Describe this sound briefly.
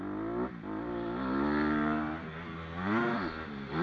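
Motocross bike engine heard from the bike itself, revving up through the gears and dropping back again and again as the rider accelerates and slows.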